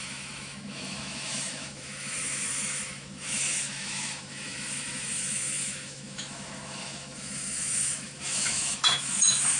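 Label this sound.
breathing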